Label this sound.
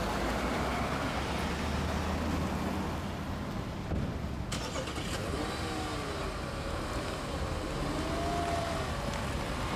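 car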